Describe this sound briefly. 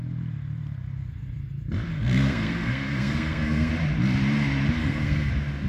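Dirt bike engine revving up and falling back again and again as it is ridden around a dirt track through the gears.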